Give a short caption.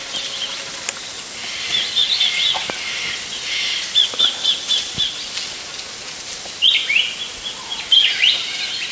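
Feral goats bleating now and then amid many birds chirping and trilling, with quick runs of repeated high notes throughout.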